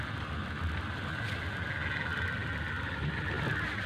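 Kite hummer (sowangan) droning in the wind: a sustained humming tone that wavers slowly in pitch, over wind rumbling on the microphone.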